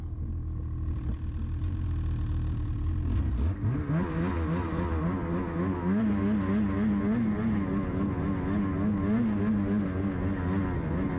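Snowmobile engine idling low, then revving up sharply about three and a half seconds in and running at high revs, its pitch wavering up and down as the sled pulls away.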